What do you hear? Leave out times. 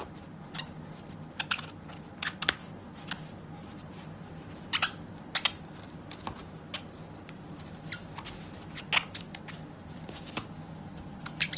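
A Shiba Inu chewing and tearing at a fabric-covered ball toy: irregular snips and rips of cloth and threads under its teeth.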